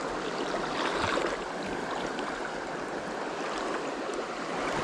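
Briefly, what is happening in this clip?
Fast-flowing river water rushing steadily, with a few faint knocks.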